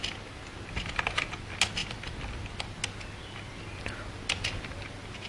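Typing on a computer keyboard: irregular runs of key clicks, a few keys at a time with short pauses between, over a faint steady low hum.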